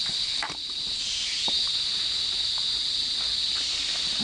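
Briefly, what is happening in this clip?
Rainforest insect chorus.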